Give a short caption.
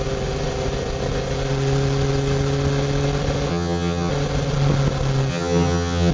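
BMW S1000R's inline four-cylinder engine running under way.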